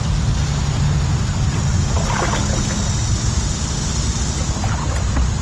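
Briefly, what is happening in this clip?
River water trickling and lapping against a canoe's hull as it drifts, in many small irregular splashes over a steady low rumble and a high hiss.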